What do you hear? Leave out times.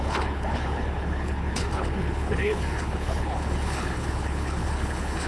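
A steady low engine rumble, like a heavy vehicle idling, runs throughout.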